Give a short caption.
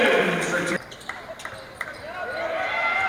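Basketball game sound in an arena.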